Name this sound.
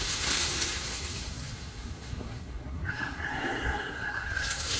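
rooster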